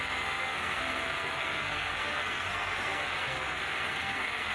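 Large crane truck's engine running steadily at idle, a low even rumble that does not change.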